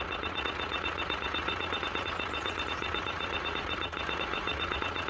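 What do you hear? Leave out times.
Small electric motor and plastic gears of a battery-powered toy tractor running steadily.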